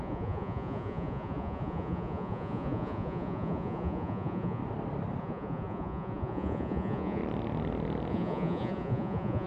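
Steady rush of wind on the microphone of a moving bicycle, with road traffic around it; a nearby motor vehicle's engine hum comes up in the last few seconds.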